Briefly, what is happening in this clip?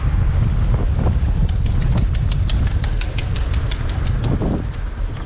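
Wind buffeting the microphone of a camera riding on a moving bicycle, a loud, steady low rumble, with a few knocks from the ride over paving. Later on comes a quick run of light ticks.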